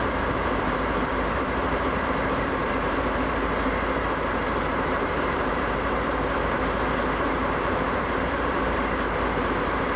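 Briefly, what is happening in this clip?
DD51 diesel-hydraulic locomotive idling steadily at a standstill, its twin V12 diesel engines giving a constant hum.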